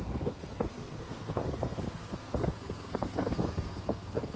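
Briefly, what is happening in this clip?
Wind buffeting the microphone of a moving vehicle in irregular gusts and thumps, over the running of a motor scooter on a rough dirt track.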